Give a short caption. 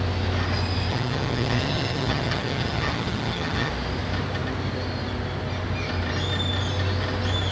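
Hitachi ZX670LCH large excavator's diesel engine running with a steady low drone.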